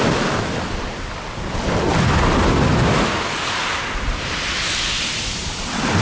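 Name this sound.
sea waves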